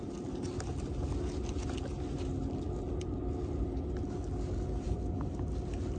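A steady low motor drone with a faint even hum, with small clicks from a garfish and lure being handled.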